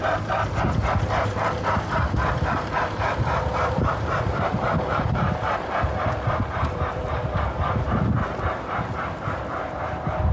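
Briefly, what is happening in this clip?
Park road train passing.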